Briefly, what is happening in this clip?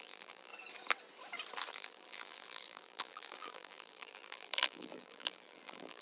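Crinkling and rustling of a tape-wrapped, plastic-covered parcel as it is handled and cut open with scissors, with scattered sharp clicks and snips.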